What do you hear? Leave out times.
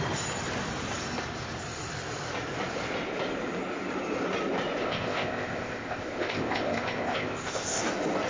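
English Electric diesel locomotive hauling coaches approaches and passes close by, its engine note building loud and deep, with a high steady whistle over it. After it has gone by, the coaches roll past with clattering wheels over the rail joints.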